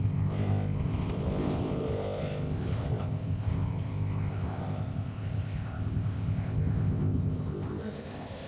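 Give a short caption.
Several demolition-derby minivan engines running together, revving up and down over a steady deep drone.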